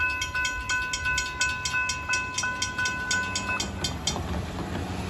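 Railroad grade-crossing bell ringing at about three strikes a second, then stopping about three and a half seconds in as the gates go up after the train has cleared. Cars then drive across the tracks under a low rumble of traffic.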